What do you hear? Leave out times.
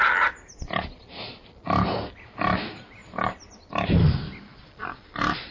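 Domestic pig grunting and squealing.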